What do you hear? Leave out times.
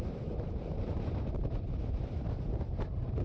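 Strong wind buffeting the microphone in a loud, steady low rumble on an open boat over choppy water, with a few faint short knocks.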